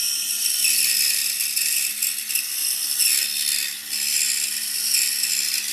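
Pegas scroll saw running, its fine blade cutting into a thick wooden block: a steady high rasp of the blade in the wood over a constant low motor hum.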